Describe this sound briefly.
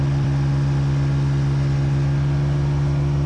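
Diesel engine of a John Deere 120 excavator running steadily at constant speed.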